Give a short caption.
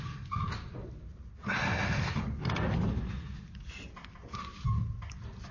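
Pipe wrench turning a threaded 1-inch black-iron gas pipe: irregular clunks and knocks as the wrench jaws bite and shift, with scraping in between.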